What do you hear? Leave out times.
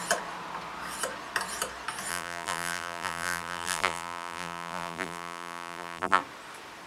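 Steel knife blade stroked against a hand-held sharpening rod.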